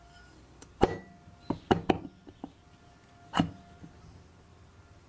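A handful of sharp knocks and clinks from a Robin EC17 two-stroke's aluminium crankcase half, crankshaft and connecting rod being handled and shifted by hand. The loudest come about a second in and about three and a half seconds in, some with a short metallic ring.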